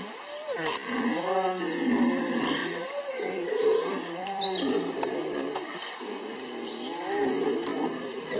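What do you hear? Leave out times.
Young lions calling while they rub against and nuzzle a person.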